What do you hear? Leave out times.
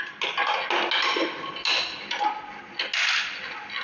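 Marbles rolling and clacking through a wooden marble run: a low rolling rumble broken by irregular sharp knocks as they drop through a wooden funnel bowl and run down a zigzag slope.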